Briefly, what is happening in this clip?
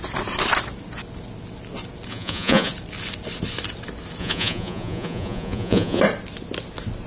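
Paper being torn and crumpled.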